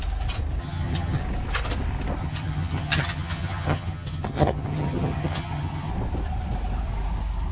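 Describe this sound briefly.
Towboat's engine running steadily alongside, a constant low rumble mixed with wind and water, with a few short knocks.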